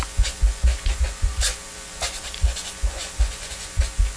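Felt-tip marker writing on paper on a desk: a quick, irregular run of short strokes and light clicks, with soft low knocks from the pen and hand against the desk.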